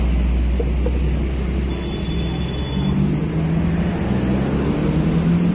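Diesel engine of a long-distance coach bus pulling away and passing close by: a steady engine drone over a heavy low rumble that eases about two seconds in.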